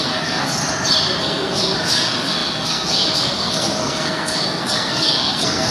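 Birds chirping again and again in short falling calls, two or three a second, over a faint steady room hum.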